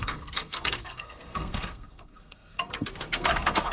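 Goats' hooves clattering and tapping on wooden boards as they step out of their pen. The taps come in clusters, with a denser run near the end.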